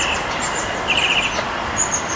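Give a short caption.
Small birds calling over a faint steady background hiss.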